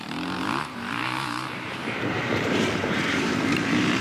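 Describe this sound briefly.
Enduro dirt bike engines revving up and down, the pitch rising and falling with throttle and gear changes as the bikes pass.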